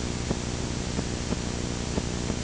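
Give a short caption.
Steady electrical hum with a stack of buzzing overtones over hiss, with faint ticks at a regular pace: the noise floor of an old videotape's soundtrack.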